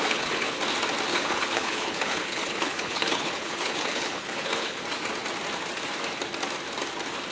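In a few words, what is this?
rain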